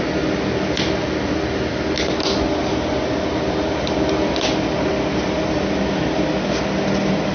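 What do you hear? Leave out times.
Steady low hum, with a few faint sharp clicks scattered through.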